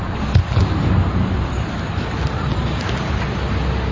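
Steady low rumble of a harbour ferry under way, with wind on the microphone and one sharp knock about half a second in.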